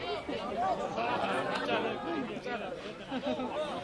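Many voices calling out at once, overlapping so that no single word stands clear, with a few faint clicks among them.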